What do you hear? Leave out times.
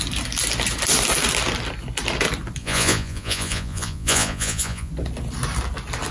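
A plastic bag of bonsai soil being opened and crinkled.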